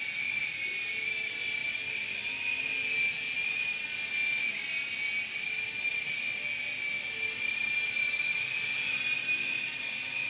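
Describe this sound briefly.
Small electric motor and rotors of an S113G remote-control helicopter running in flight.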